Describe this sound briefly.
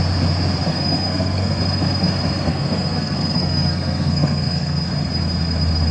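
Komatsu hydraulic excavator's diesel engine running steadily as the machine tracks through a flooded mud pit, growing gradually louder as it comes closer.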